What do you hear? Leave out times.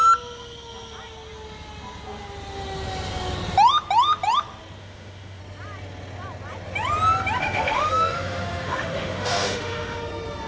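Parade emergency vehicles' sirens sounding short bursts of rising whoops in three groups.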